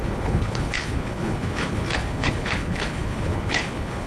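A 12-gauge shell pushed through the loading port into the magazine tube of a semi-automatic shotgun: a sharp click about a second in, followed by a handful of lighter clicks of the shell and the gun's loading parts.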